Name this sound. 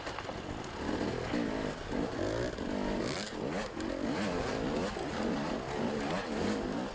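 dirt bike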